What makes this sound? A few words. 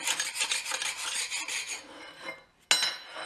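steel plate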